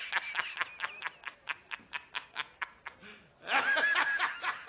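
A man laughing hard: a rapid string of high cackles, about six a second, breaking into a long high-pitched shriek of laughter about four seconds in, then cackling again.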